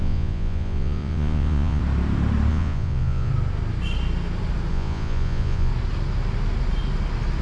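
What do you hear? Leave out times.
A car being driven, its engine and road noise making a steady low rumble as picked up by a dash cam inside the cabin.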